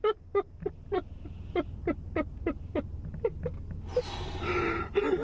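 A man laughing hard in a steady run of short breathy bursts, about three a second, broken by a longer breathy rush about three and a half seconds in. A low rumble runs underneath.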